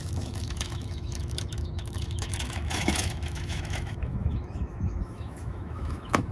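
Crinkling and rustling of the thin clear plastic backing film as it is peeled off a strip of black Flex Seal tape, stopping about three and a half seconds in. A single sharp tap follows near the end.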